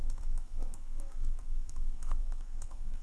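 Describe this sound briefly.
Stylus writing on a tablet screen: a quick, irregular run of small taps and clicks as a word is handwritten, over a low rumble of the device being handled.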